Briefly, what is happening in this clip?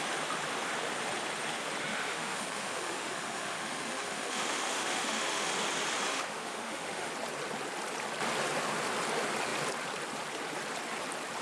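A shallow, rocky forest stream rushing and splashing over stones. The steady water noise jumps abruptly louder or softer, brighter or duller, several times.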